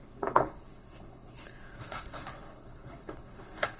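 Handling sounds as a metal power-supply case and tools are worked on a wooden bench: a sharp knock about half a second in, then a few faint clicks and light rattles near the end.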